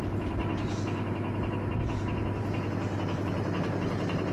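Elcon 16-inch desk fan running fast on its repaired motor: a steady electric motor hum with the even rush of air from the blades.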